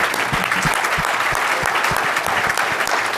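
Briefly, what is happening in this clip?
Audience applauding steadily.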